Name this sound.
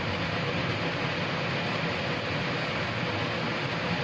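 rain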